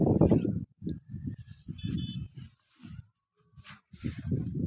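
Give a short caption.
Irregular low rumbling noise on the microphone.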